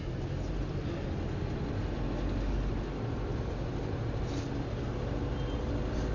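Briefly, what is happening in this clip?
Minibus engine and road noise heard from inside the cabin while driving: a steady low rumble, with a few faint knocks and rattles.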